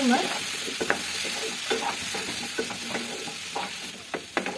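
Potato cubes and vegetable stalks sizzling in hot mustard oil and spices in a kadhai while a spatula stirs them, with scattered scrapes and taps of the spatula against the pan. The sizzle eases off slowly, and the taps come more often near the end.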